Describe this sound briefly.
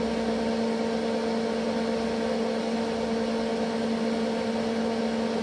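Steady electrical mains hum from energised workshop equipment: two strong pitched tones with fainter ones above, holding level throughout.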